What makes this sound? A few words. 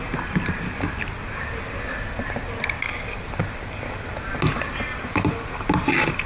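spoon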